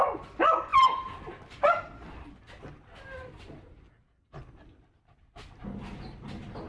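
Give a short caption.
Young dachshunds yapping in short, high barks that drop in pitch, in bursts.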